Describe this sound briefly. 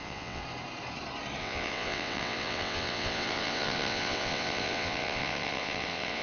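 Electric stand mixer running at a raised speed, its beater whipping cake batter in a stainless steel bowl.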